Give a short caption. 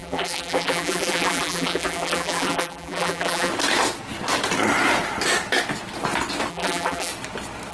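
A cat digging with its claws inside a plastic wastebasket: irregular spells of quick scratching and scrabbling on the plastic.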